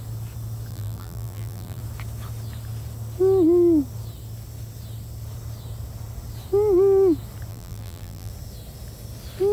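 A woman humming "mm-hmm" with closed lips three times, a few seconds apart, each a short low tone that dips at the end. A faint high chirp repeats steadily behind.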